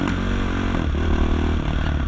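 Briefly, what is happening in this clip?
Motorcycle engine running while riding on the road.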